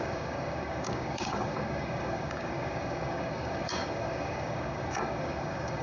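Metal kitchen tongs clicking against the rim and side of an enamelled Dutch oven four times, sharp and brief, the second the loudest, while pieces of veal are set into the broth. A faint steady hiss runs underneath.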